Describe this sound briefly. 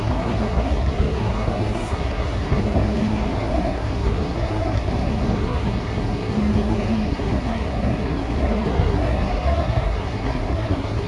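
8500 series electric train running at speed, heard from inside the car: a steady rumble from the wheels and running gear, with the hum of its Hitachi traction motors.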